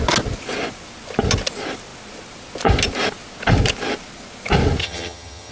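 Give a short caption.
Torque wrench tightening the camshaft cap bolts on a Honda D17A engine.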